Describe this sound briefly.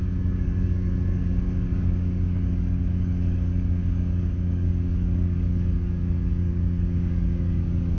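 Kitfox light aircraft's engine and propeller running steadily in flight, heard from inside the cockpit.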